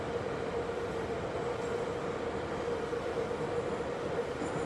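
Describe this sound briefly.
Vintage metro train car in motion, heard from inside the car: a steady rumble of the wheels and running gear with a constant mid-pitched whine and a few faint ticks.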